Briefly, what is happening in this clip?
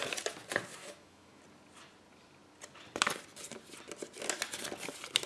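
Thin paper instruction leaflet from a Kinder Surprise egg rustling and crinkling as it is unfolded and turned over in the hands. The sound comes in several short bursts with a few sharp clicks.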